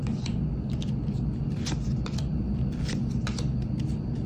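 Stack of 2022 Topps MLS soccer trading cards thumbed through by hand: a string of light, irregularly spaced flicks and clicks as each card slides off the next.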